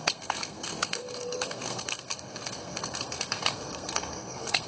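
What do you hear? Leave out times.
Large wood bonfire crackling, with irregular sharp snaps and pops over a low hiss.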